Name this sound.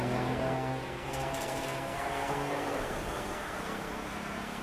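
car engine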